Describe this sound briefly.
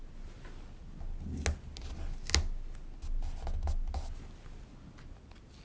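Hands handling paper and sticker sheets on a desk.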